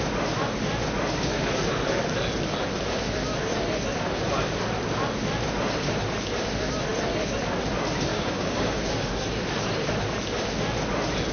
crowd int show movement walla murmur active whispers no steps nice smooth detailed sweetener
recorded with Sony PCM-D50, Tascam DAP1 DAT with AT835 stereo mic, or Zoom H2